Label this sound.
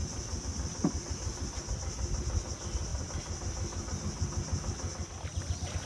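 boat engine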